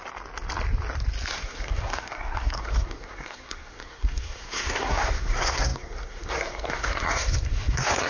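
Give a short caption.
Horses walking on a dry dirt forest trail.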